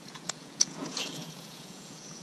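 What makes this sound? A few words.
fishing reel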